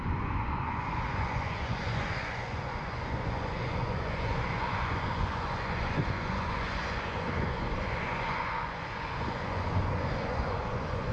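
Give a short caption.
Military jet engines running for the whole stretch: a steady, loud rush of jet noise with a constant whine running through it.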